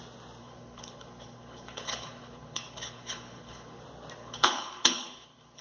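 A sheet of vinyl being handled and slid out of an MVSK800 vinyl cutting plotter: light rustling and scattered small clicks over a steady low hum. Two sharp clicks come about four and a half and five seconds in, and the hum drops away after the first.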